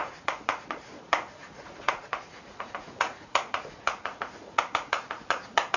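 Chalk writing on a blackboard: an irregular run of sharp taps and short strokes, a few each second.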